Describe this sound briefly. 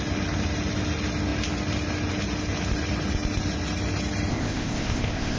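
Electric arc welding a vertical (3F) fillet test weld on steel plate: a steady crackling hiss from the arc, with a low steady hum underneath.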